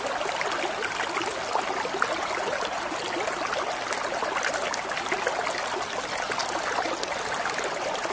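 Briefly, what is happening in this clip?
Thin stream of water falling from a bamboo spout, trickling and splashing steadily.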